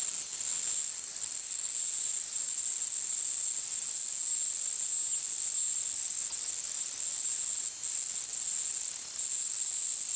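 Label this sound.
hiss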